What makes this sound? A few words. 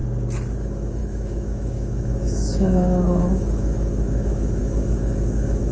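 tape measure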